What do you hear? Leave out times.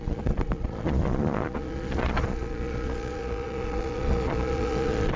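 Speedboat engine running at a steady pitch at speed, with rushing wind and water noise.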